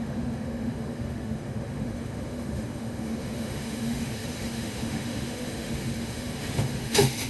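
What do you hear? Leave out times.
Cucumber and carrot sizzling in a nonstick frying pan over a gas burner, over a steady low hum.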